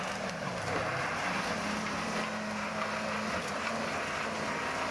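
Chevrolet M1031A CUCV's 6.2-litre diesel V8 running, its engine note rising about one and a half seconds in and holding steady.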